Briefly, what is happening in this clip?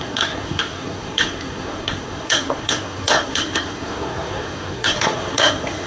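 A metal spoon clinks and taps on a ceramic bowl and a glass in irregular sharp clicks as thick whipped coffee foam is scooped out and spooned onto the glass.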